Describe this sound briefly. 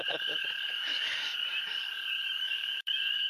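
A dense chorus of frogs calling from the creek: a steady, unbroken wall of high-pitched calls.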